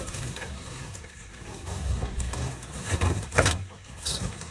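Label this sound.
canary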